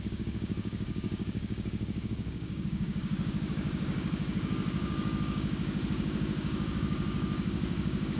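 An engine idling with a lumpy, even beat of about seven pulses a second, growing louder about two and a half seconds in. A few faint short beeps sound over it.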